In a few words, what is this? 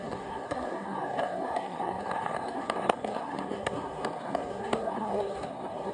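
model train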